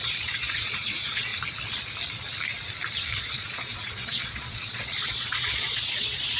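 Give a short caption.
Steady hiss of splashing water from a pond spray fountain, dotted with many short high chirps.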